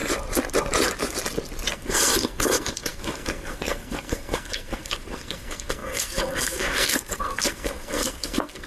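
Close-miked biting and chewing of a crispy-edged fried egg: a rapid run of sharp crunches, with louder bites about two and six and a half seconds in.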